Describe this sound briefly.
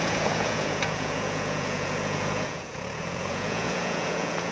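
JCB 3DX backhoe loader's diesel engine running steadily.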